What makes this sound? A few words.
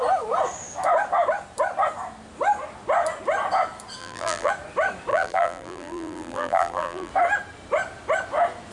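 dog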